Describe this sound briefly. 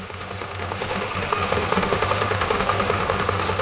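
A treadle sewing machine being worked, its belt-driven wheel spinning a bicycle bottle dynamo.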